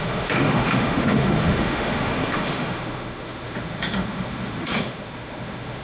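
Metal-on-metal clanks of a narrow-gauge steam tank locomotive being coupled to a coach: three heavy knocks in quick succession, then a few sharper, ringing metallic clinks from the coupling gear.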